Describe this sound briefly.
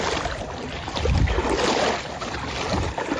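Wind buffeting the microphone over shallow shoreline water, rising and falling in gusts, with a few short louder thuds.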